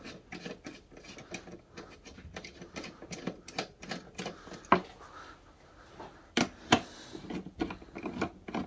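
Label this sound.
hand tool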